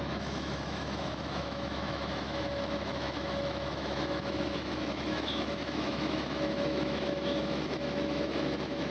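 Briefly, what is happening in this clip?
Steady engine and road noise inside a moving city bus, with a constant tone running through it.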